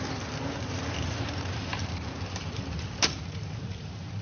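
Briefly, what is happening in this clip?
Road traffic: a car engine running low, with a steady rumble of road noise.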